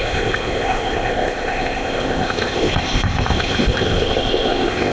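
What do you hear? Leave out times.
Muffled underwater noise picked up by a camera below the surface: a steady low rushing and gurgling of water.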